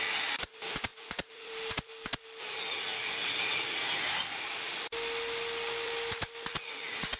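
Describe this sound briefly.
A nail gun firing brads into pine pallet boards.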